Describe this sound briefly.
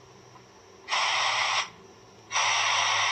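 Sound function of a Roco H0 class 218 diesel locomotive model playing its coupling/uncoupling sound.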